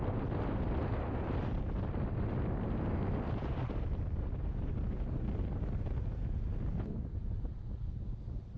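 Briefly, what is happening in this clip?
Wind buffeting the microphone of a moving motorcycle: a loud, steady rush of air, heaviest in the low end, with the bike's running and road noise underneath.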